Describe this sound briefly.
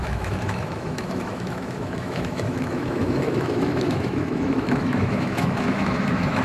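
HO-scale model trains running on the layout's track: small electric motors humming and wheels clattering over the rails.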